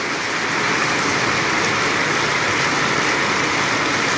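Heavy rain pouring steadily, an even unbroken hiss.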